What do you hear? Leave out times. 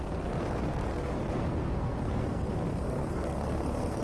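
Steady low rumble of a motorcycle ride in city traffic: the bike's engine mixed with road and wind noise, with no breaks or sudden events.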